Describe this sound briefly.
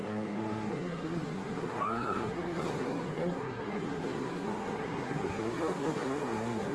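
Stunt motorcycle's engine running throughout, its revs rising and falling over and over as the throttle is worked to hold the bike balanced on one wheel.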